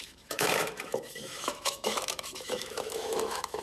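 Styrofoam block being pushed and worked into a small metal pail for a tight pressure fit, scraping and knocking against the pail's sides. There is a louder scrape about half a second in, then scattered scratchy rubbing.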